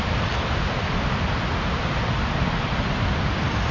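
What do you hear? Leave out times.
Steady, even rushing noise of the distant waterfall and river in the gorge, with wind buffeting the microphone in the low end.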